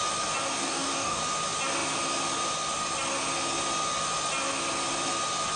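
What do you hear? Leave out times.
Swiss-type CNC lathe running steadily while turning a brass fitting.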